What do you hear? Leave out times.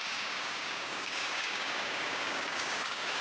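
Ice hockey game sound in an arena: a steady rushing noise of the rink and spectators, with a few sharp clacks of sticks and puck on the ice.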